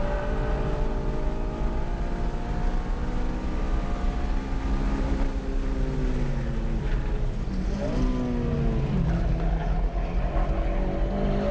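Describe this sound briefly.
Honda Civic Si's K20Z3 four-cylinder engine heard from inside the cabin at track speed, its pitch rising and falling as the car is driven hard.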